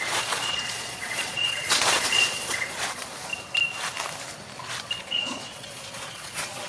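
Dry leaf litter rustling and crunching in irregular bursts as macaques move over the forest floor, with short, high chirping calls now and then.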